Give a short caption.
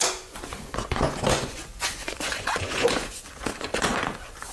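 Camera handling noise: irregular knocks, thumps and rustling as the camera is picked up and moved about.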